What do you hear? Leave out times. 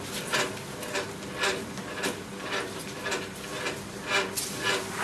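Irregular soft clicks and scuffs from a newborn filly and her mare moving in the stall while the filly is guided to nurse, over the steady hum of an electric fan.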